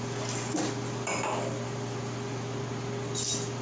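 Glass and ceramic clinks as a wine glass is put down and a ceramic spit cup is handled: one clink, then two quick ones. Near the end comes a short hissing spit of wine into the cup, part of a tasting.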